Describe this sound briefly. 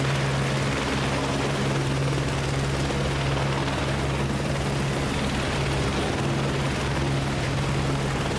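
Helicopters running on the ground before lift-off: a loud, steady low drone with rotor and engine noise and a thin high whine above it, unchanging throughout.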